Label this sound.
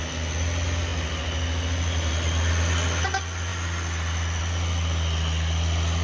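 truck engine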